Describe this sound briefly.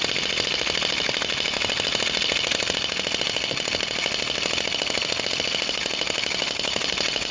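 Star Power vacuum (flame-licker) model engine running steadily, fired by an alcohol burner flame drawn in through its port. It makes a rapid, even clatter of clicks.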